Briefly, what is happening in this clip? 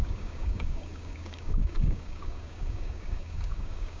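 Wind rumbling on the microphone and water lapping against a small wooden boat's hull in uneven swells.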